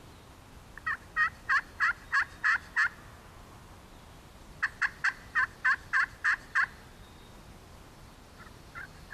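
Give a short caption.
Turkey yelping.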